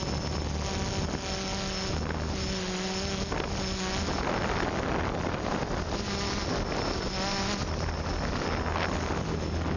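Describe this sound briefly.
DJI Phantom quadcopter's motors and propellers buzzing loudly, heard close up from the camera it carries.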